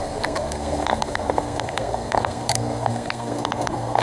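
Hero Xpulse 200 4V's single-cylinder four-valve engine running at low, steady revs on a rough dirt track, heard from on the bike, with irregular sharp clicks and knocks throughout.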